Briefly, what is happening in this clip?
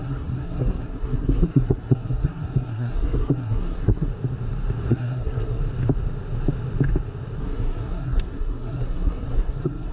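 Bicycle rolling fast over a rough trail: a steady low rumble from the tyres and wind on the microphone, with frequent small rattles and knocks from the bike.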